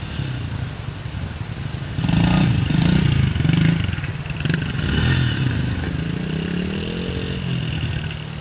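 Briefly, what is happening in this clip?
Small dirt bike engines running and revving, their pitch rising and falling as the riders work the throttle.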